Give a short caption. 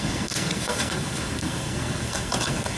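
A chisel paring thin shavings from a cherry molding.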